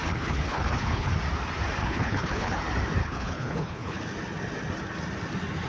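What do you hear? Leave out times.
Steady road noise heard from inside a moving car: engine, tyre and wind noise.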